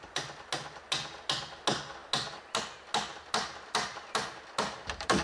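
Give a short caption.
Hammer driving nails into a wooden wall frame.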